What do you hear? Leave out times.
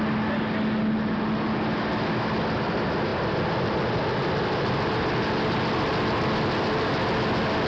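5XZ-6 gravity separator running while it sorts palm kernels from palm shells on its deck: a loud, steady mechanical noise with a constant hum.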